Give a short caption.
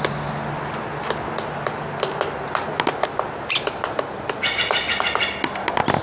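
A woodpecker, which the uploader takes for a downy woodpecker, pecking at tree bark in irregular sharp taps.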